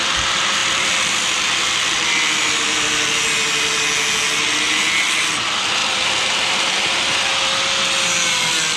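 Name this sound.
angle grinder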